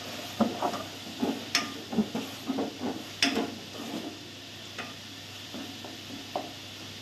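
Wooden spatula stirring and scraping minced meat being roasted in a steel pot: a quick run of scrapes and knocks for the first few seconds, then a few more spaced out. A steady faint sizzle of frying runs behind.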